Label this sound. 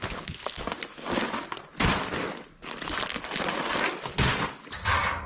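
UTV; deer feeder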